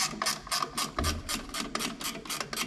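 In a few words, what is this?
ratchet wrench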